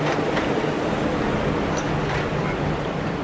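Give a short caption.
Walt Disney World monorail train passing close overhead on its beam, a loud steady running noise with a low electric hum.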